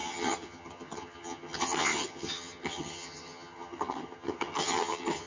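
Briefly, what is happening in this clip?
Folding knife scraping along the seams of a cardboard box as it is slit open.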